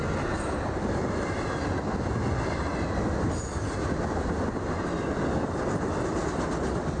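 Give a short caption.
Double-stack intermodal freight train of well cars rolling past close by.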